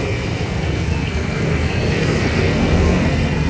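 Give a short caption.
Steady low rumble of a motor vehicle engine running, with road traffic noise.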